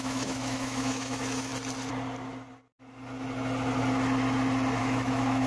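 Fish fillet sizzling as it fries skin-side down in oil in a nonstick pan, over a steady low hum. The sound cuts out abruptly for a split second about three seconds in, then comes back.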